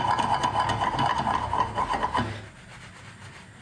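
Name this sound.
kitchen appliance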